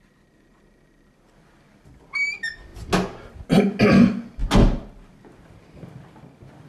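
A brief high squeak, then a fit of several loud, harsh coughs in quick succession.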